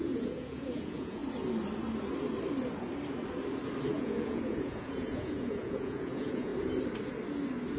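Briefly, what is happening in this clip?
A flock of domestic fancy pigeons cooing continuously, many low coos overlapping into a steady chorus.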